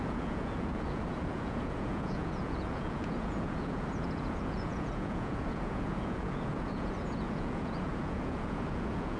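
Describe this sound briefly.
Steady low outdoor background rumble with faint, short high chirps scattered through it.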